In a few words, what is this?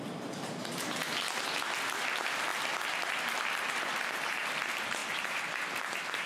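crowd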